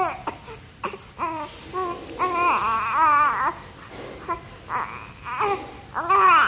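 One-month-old baby vocalising in short, high-pitched coos and whines, with a longer wavering call about three seconds in and a louder one near the end.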